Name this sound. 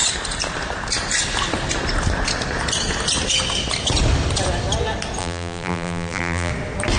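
table tennis ball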